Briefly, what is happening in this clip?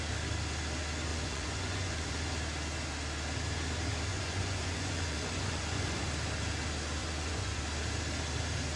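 Honda Shadow V-twin motorcycle engine idling steadily.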